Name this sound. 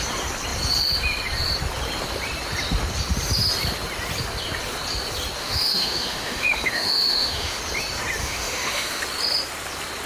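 stream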